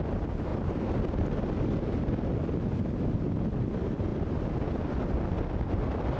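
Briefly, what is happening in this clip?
Strong wind blowing across the microphone.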